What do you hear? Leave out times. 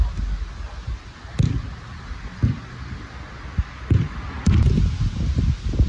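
A football being kicked in a passing drill on artificial turf: a series of sharp thuds at irregular intervals, about seven in all, from foot strikes and the ball rebounding off the pitch-side boards.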